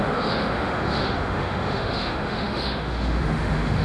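Steady outdoor noise with a low rumble that grows slightly stronger in the second half. Over it a bird chirps repeatedly, a short high note every half second or so.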